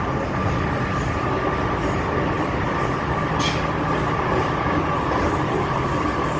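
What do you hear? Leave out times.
Interior of an MTR M-Train electric multiple unit running at speed: a steady rumble of wheels on track with a constant high whine.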